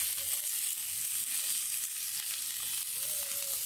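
Cooked chicken pieces sizzling steadily in a very hot frying pan as they are browned.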